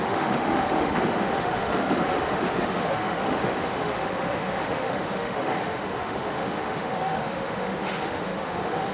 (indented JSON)
{
  "title": "Ostkreuz Station construction from elevated walkway",
  "latitude": "52.50",
  "longitude": "13.47",
  "altitude": "36",
  "timezone": "GMT+1"
}